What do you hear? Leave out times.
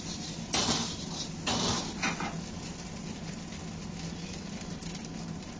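Hot oil and eggs sizzling in a steel wok while a metal ladle stirs and scrapes.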